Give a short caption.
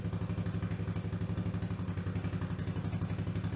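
OMC Mustang 310 skid steer's replacement engine running steadily, with an even, fast firing pulse, below its full RPM because the throttle lever is not yet adjusted.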